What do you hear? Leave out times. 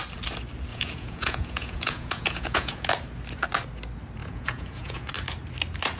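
Kitchen shears snipping and cracking through raw lobster tail shells.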